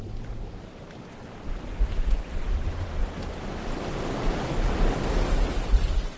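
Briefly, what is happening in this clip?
Sea waves washing onto a shore.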